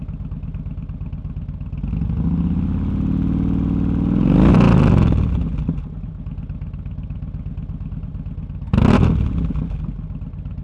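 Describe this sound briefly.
Harley-Davidson bagger's V-twin idling through a Bassani Road Rage B4 2-into-1 megaphone exhaust.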